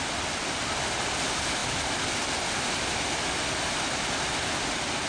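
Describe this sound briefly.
Lachine Rapids of the St. Lawrence River: the steady, even rush of a wide stretch of white water and standing waves.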